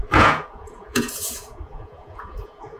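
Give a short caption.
Metal lid and utensils clinking and knocking against a stainless steel pot while boiled bok choy is lifted out of the water: a handful of sharp clanks with quiet between them.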